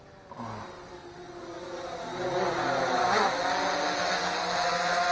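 DJI Phantom quadcopter's propellers whirring as the drone flies back in overhead. The whirring grows louder over the first couple of seconds, its pitch shifts briefly about three seconds in, and it then holds a steady buzz of several pitches at once.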